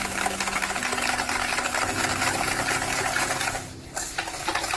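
Wire whisk beating a sugar mixture in a stainless steel mixing bowl: a fast, steady clatter of the wires against the metal, with a brief pause about four seconds in before it starts again.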